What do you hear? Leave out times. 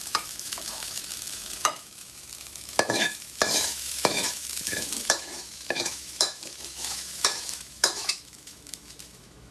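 Rice sizzling as it fries in a metal pan, with a metal spatula scraping and clicking against the pan again and again as it is stirred and scooped.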